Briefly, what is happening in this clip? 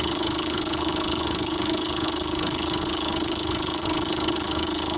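Super 8 film projector running: a steady, unchanging mechanical whirr with a constant hum and a high whine.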